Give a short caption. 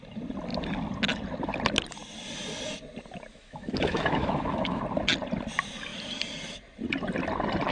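Scuba diver breathing underwater through a regulator: a short hiss on each inhale.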